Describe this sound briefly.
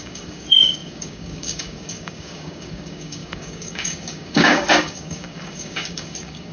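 Cat leaping and landing on a tile floor.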